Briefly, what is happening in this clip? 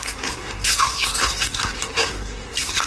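A person chewing hard ice, with a dense, irregular run of sharp cracking crunches as the ice breaks between the teeth.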